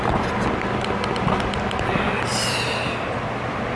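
Handling noise from a handheld camera being moved about: a quick run of small clicks and taps in the first couple of seconds, then a brief rustle, over a steady low hum.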